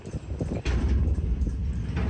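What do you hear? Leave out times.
Loaded freight train of open-top hopper cars rolling through a road grade crossing: a steady low rumble of the wheels, with clicks as they cross the rail joints and brief high wheel squeals now and then.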